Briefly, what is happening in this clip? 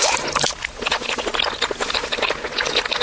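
Close-miked wet eating sounds of soft chocolate pudding and whipped cream: mouth smacks, squelching chews and lip clicks, played backwards so each sound swells in and stops abruptly.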